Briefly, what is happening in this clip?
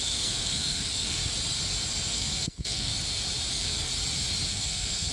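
Steady high hiss of outdoor background noise.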